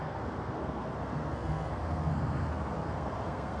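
Steady freeway traffic noise, with the low drone of heavy vehicle engines running.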